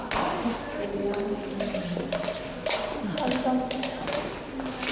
Garni, Arménie - Garni temple
Tourists, visiting the very old Garni temple.